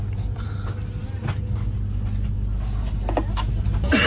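Steady low hum and rumble inside a Eurostar train carriage, with faint clicks and rustles over it. A short, louder burst comes near the end.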